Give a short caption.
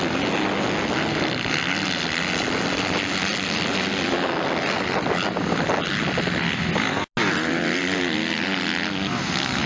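Motocross dirt bike engines revving hard and easing off again and again as the bikes race around the track. The pitch keeps climbing and falling as the riders accelerate and shift.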